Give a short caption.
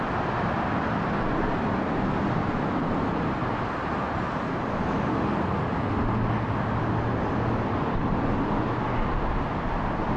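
City traffic noise with wind rumbling on the microphone.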